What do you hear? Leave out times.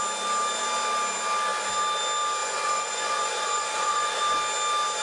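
Stepper motors of an ATS-0609 desktop CNC router whining faintly as the gantry is jogged along its axes during the machine's first test moves, with no spindle running.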